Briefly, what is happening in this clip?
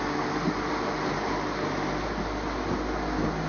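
Class 172 Turbostar diesel multiple unit pulling away, its underfloor diesel engines running with steady notes and growing gradually louder as the train accelerates past.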